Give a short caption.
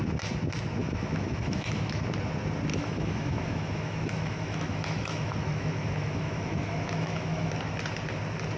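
Gold paydirt gravel clicking against a gold pan in scattered, irregular sharp ticks, over a steady low hum.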